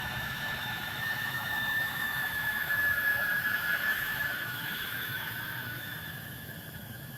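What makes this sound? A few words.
drone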